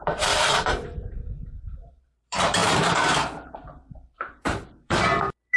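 Oven door opening and a metal sheet tray scraping out off the oven rack, followed by several short clanks as the hot tray is handled and set down.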